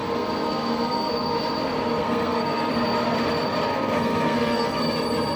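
A steady, dense metallic drone of many held tones with a thin high whistle above it, like screeching metal, in the soundtrack.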